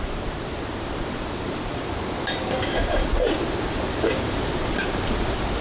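A few light metallic clinks and knocks from gear being handled, the first one ringing briefly, then two single clicks, over a steady hiss of outdoor background noise.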